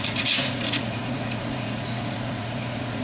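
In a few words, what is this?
rustling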